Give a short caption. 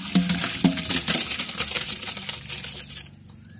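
Chicken gravy being ladled into a large metal pot: thick liquid splashing and pouring.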